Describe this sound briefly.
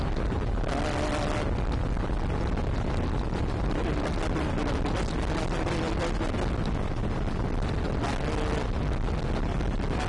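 Loud, steady wind noise on the microphone of a motorcycle riding at speed, with the bike's engine and road noise underneath.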